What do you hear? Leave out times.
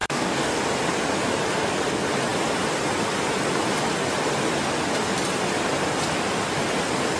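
Steady rushing of water over rocks, an even unbroken roar that holds the same level throughout.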